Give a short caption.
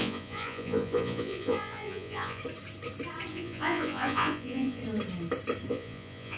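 A utensil repeatedly clacking and scraping against a frying pan on a gas stove as food is turned, over a low sizzle of frying.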